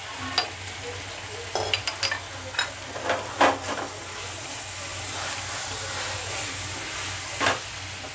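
Onions, capsicum and sauces sizzling in a nonstick frying pan over high heat, with a plastic spatula stirring and scraping against the pan. Several sharp clicks and scrapes come in the first four seconds, the loudest near four seconds in, then mostly a steady sizzle.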